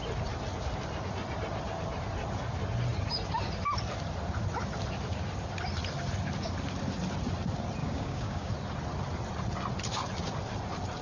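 Seven-week-old German shepherd puppies at play, giving a few short high-pitched cries, the loudest about three and a half seconds in, over a low steady background rumble.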